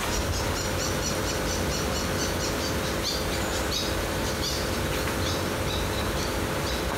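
Birds chirping in quick repeated series, about four high chirps a second at first, then more scattered, over a faint steady low rumble.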